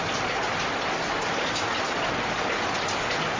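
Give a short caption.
Steady rain falling on broad leaves, with individual drops ticking sharply close by over the even hiss of the downpour. The rain slowly gets louder.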